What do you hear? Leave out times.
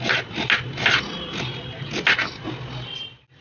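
Kitchen knife chopping vegetables on a wooden cutting board.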